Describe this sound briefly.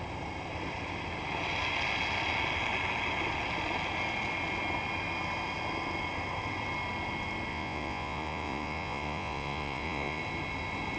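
Underwater ambience picked up by a camera in a waterproof housing: a steady drone with several held mechanical tones.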